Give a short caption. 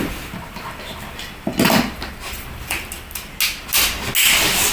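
Light knocks and clacks as small toys and cups are handled and set down on a hard tabletop: about five short, sharp sounds at irregular times.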